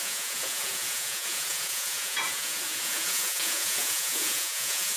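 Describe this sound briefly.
Hong Kong kale and minced pork stir-frying in a hot wok: a steady sizzle.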